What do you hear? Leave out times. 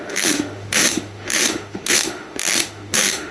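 BOA lacing dial on a snowboard boot being turned by hand.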